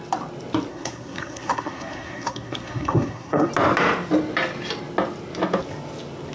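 Olive oil poured from a tin over raw mussels in a stainless steel pot: irregular splashes, drips and light clicks on the shells, stopping about six seconds in.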